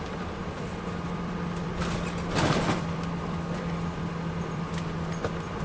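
Inside a moving MCI D4000 coach: its Detroit Diesel Series 60 engine runs with a steady low hum under road noise. A brief, loud clatter comes about halfway through.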